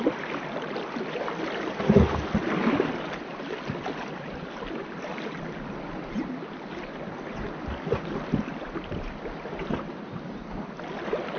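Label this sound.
water lapping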